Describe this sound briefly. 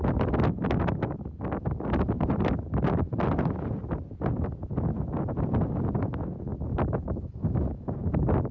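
Wind buffeting the microphone: a gusty low rumble that rises and falls unevenly throughout.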